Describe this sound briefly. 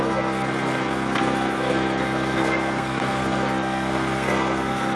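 Small outboard motor of a coaching launch running steadily, a low hum over water noise with a few faint knocks.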